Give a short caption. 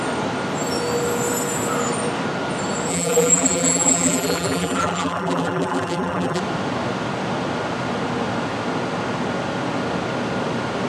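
JR West 700 series Rail Star shinkansen slowing to a stop at a platform.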